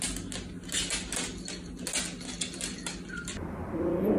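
Dog claws clicking and tapping irregularly on a hardwood floor, about a dozen sharp clicks over three seconds. A soft, short voice-like sound follows near the end.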